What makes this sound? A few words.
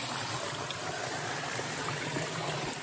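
stream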